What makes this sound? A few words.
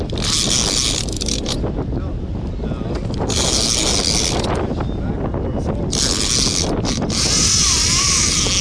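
fishing reel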